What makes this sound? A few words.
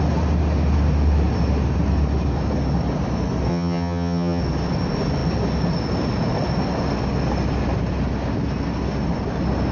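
passenger train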